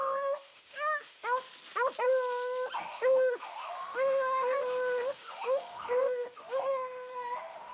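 Beagles baying on a rabbit's scent: a run of drawn-out, howling bawls, some held for up to a second, others short and choppy, repeating without a break.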